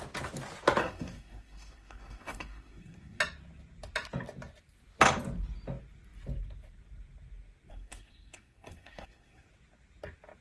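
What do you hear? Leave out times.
Letter stickers peeled from their sheet and pressed onto card on a cutting mat: paper rustling with scattered small taps and clicks.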